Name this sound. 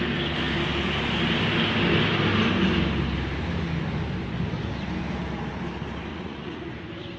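vehicle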